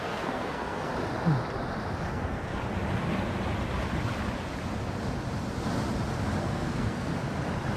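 Sea surf washing in over shoreline rocks, a steady rushing wash of water with no breaks.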